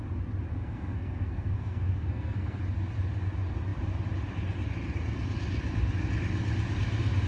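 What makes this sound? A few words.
freight train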